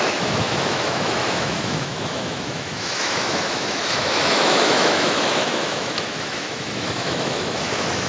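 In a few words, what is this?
ocean surf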